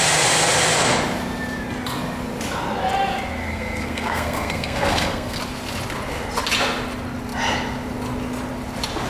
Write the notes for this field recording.
El silencioso cocodrilo del petit zoo produce a veces una especie de bufido repentino. También como respuesta cuando se trata de interaccionar con él.